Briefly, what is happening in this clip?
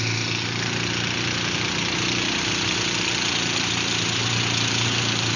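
Small motorboat engine running steadily, with a hiss of water and wind over it.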